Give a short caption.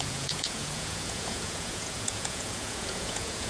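Plastic buttons on a Wouxun KG-UV980P transceiver's keypad microphone being pressed, stepping a channel-name character.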